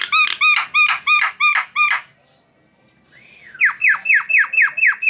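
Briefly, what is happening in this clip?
Female Javan myna (jalak kebo) calling.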